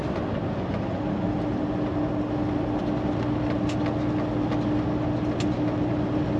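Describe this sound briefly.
Volvo semi-truck running at highway speed, heard from inside the cab: a steady drone of engine and road noise with a few faint clicks.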